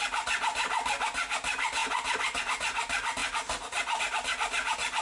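Thin nut-slotting file sawing back and forth in a slot of a bone guitar nut, quick even strokes at several a second, deepening the slot to lower the string.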